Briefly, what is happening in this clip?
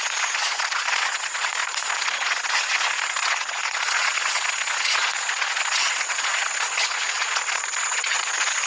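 Steady rain falling, a dense crackling patter of drops.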